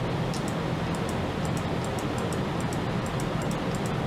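Steady machine-like hum and hiss, with a quick run of faint, light ticks, about three or four a second, starting about half a second in.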